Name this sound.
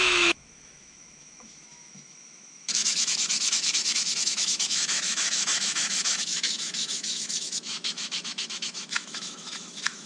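sandpaper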